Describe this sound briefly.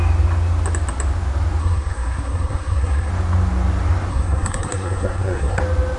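Computer mouse clicking.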